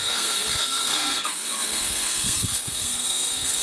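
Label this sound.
circular saw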